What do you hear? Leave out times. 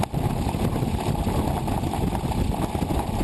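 Clutton FRED homebuilt light aircraft's engine and propeller running, with wind rushing past the open cockpit while the aircraft comes in to land on a grass strip.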